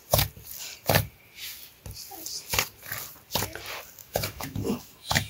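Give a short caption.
Hands kneading a large mass of bread dough in a plastic basin.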